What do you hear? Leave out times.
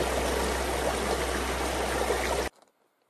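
Rocky mountain stream running, a steady rush of water.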